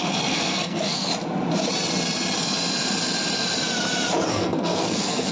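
Power drill running at the screws of caster wheels on a plywood board. It runs steadily with a high whine and eases off briefly about a second in and again near the end.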